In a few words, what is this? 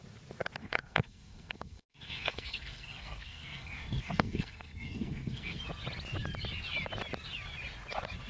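birds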